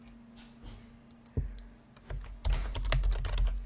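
Typing on a computer keyboard: a few scattered keystrokes, then a quick run of key clicks over the last second and a half or so.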